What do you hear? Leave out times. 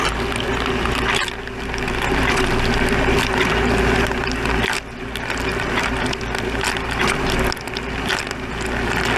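Dishwasher wash cycle heard from inside the tub.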